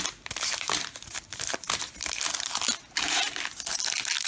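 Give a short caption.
Wrappers of Panini Contenders Draft Picks football card packs crinkling and rustling in the hands as a stack of packs is handled and sorted, with many short irregular crackles.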